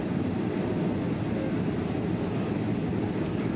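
Steady cabin noise of an airliner taxiing on the ground, its jet engines running at low power, a deep even rumble heard from inside the cabin.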